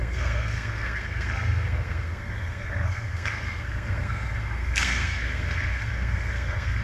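Ice hockey play on a rink: a steady low hum under the scrape of skates on ice, with a few light stick clicks and one sharp crack of the puck about five seconds in.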